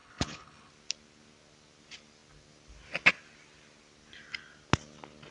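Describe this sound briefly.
Handling noise from a stopped Ruris 367 chainsaw being turned over and cleaned: scattered sharp clicks and knocks of plastic and metal.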